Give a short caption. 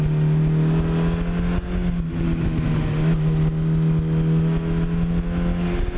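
1982 Suzuki GS1100E's air-cooled inline-four running under way.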